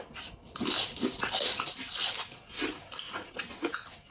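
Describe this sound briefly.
Close-up eating sounds: chewing and biting, with crisp crunches of fresh lettuce leaves and small mouth clicks and smacks.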